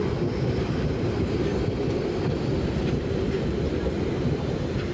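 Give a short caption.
Harz narrow-gauge steam train passing close by.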